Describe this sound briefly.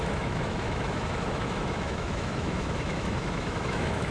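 Racing go-kart's small engine running hard around an oval, heard close from the kart itself, mixed with steady wind and vibration noise on the camera.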